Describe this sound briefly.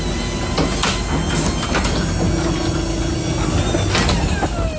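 Garage door opener running a sectional garage door up: a steady motor hum with scattered clicks and rattles from the door and track as it rises.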